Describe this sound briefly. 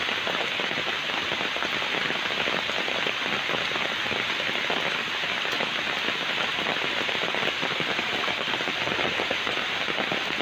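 Steady rain falling, made up of many separate drop hits close by.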